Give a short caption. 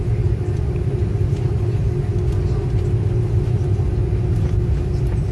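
Airliner cabin noise with the plane on the ground and its jet engines running: a steady low rumble with a steady droning hum through it.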